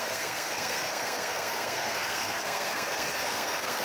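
Steady rushing noise of a heavy tropical downpour, with floodwater running across the road.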